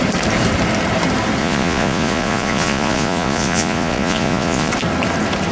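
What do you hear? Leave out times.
Steady outdoor hiss of distant street traffic, with a few light clicks.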